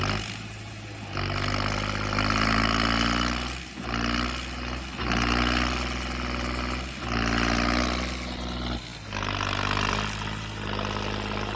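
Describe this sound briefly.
John Deere 5050D diesel tractor engine labouring hard while pulling a disc harrow.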